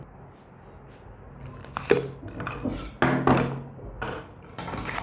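Steel SDS chisel bits clinking and knocking as they are handled, slid out of their plastic sleeves and set down on a hard table: a quick run of sharp clacks from about two seconds in, over a low steady hum.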